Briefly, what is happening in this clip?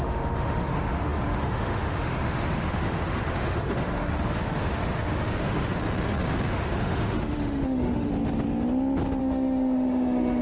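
Onboard sound of a 400-class racing motorcycle's engine with heavy wind rush over the microphone.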